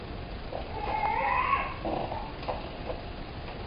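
A cat meows once, a call about a second long that bends up and then down, starting about a second in. A few faint clicks of a wooden spatula in the skillet follow.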